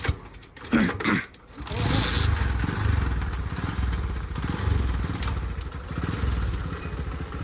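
Motorcycle engine coming in suddenly about one and a half seconds in, then running steadily and loudly.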